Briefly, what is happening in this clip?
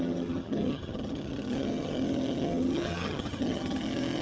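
KTM EXC 300 TBI two-stroke dirt bike engine being ridden off-road, its revs rising and falling over and over with the throttle.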